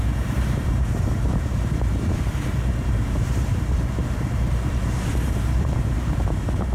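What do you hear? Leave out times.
Passenger ferry under way, its engine droning steadily at cruising speed, with a continuous rush of wind and water noise.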